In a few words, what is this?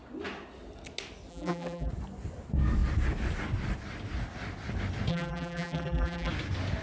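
whiteboard duster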